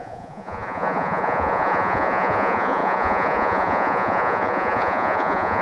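Audience applauding a graduate as he is called up for his diploma; the clapping starts under half a second in, swells over the next second and holds steady.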